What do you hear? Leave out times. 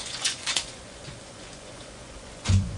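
Cardboard packaging being handled: scattered light clicks and crinkles of tape and cardboard.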